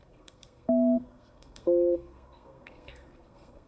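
Phone keypad tones as a number is dialed: two short two-tone beeps about a second apart, each a different pair of pitches, with faint clicks between.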